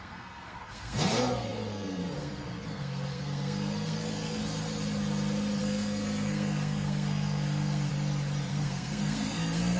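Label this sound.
car exhaust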